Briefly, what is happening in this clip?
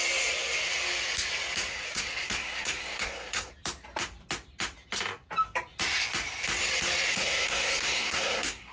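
Hand hammer striking an axe head held in tongs on a steel post anvil.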